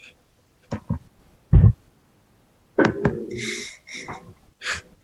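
Mostly quiet room tone broken by small scattered noises: a couple of light clicks, one low thud about one and a half seconds in (the loudest sound), and several short breathy hisses.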